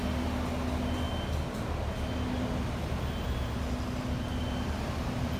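Road traffic on a busy city street: a steady low rumble of car and bus engines, with a steady low hum.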